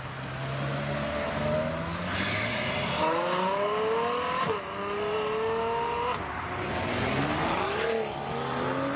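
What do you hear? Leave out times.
Sports car engine accelerating hard: after a low, even running note.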